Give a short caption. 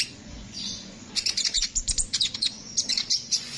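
Male kolibri ninja (Van Hasselt's sunbird) singing: rapid, high-pitched twittering phrases in quick clusters with short pauses between.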